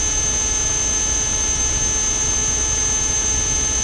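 Steady low electrical hum, with faint high steady tones above it and no other sound.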